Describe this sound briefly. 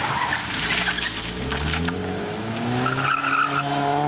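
Fiat Cinquecento rally car engine driven hard, its note climbing and falling back again and again as it accelerates, shifts and lifts off through the turns.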